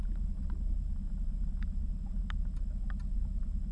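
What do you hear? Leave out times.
Steady low rumble aboard a small aluminium fishing boat on open water, with scattered irregular sharp ticks throughout.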